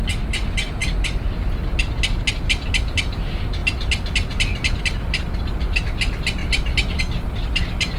羅東林業文化園區, Luodong Township - Birdsong
Beside railroad tracks, Birdsong sound
Yilan County, Taiwan, 28 July 2014, 09:38